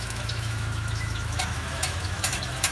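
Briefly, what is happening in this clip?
Savory martabak frying in oil on a wide flat iron griddle: steady sizzling, with sharp metal clicks and scrapes from a steel cup and spatula working the dough, over a low steady rumble.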